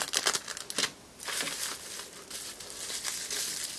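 Clear plastic packaging crinkling and rustling as it is handled. Sharp crackles come in the first second, then after a short lull the rustling is softer.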